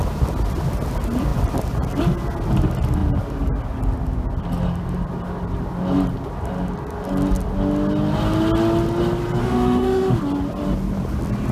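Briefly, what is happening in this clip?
Porsche Boxster 981 GTS flat-six engine driven hard on track, heard from inside the car.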